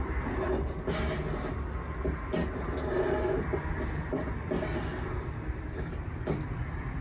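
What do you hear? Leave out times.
Scattered knocks and scrapes from working inside a homemade wood-fired oven with a gloved hand.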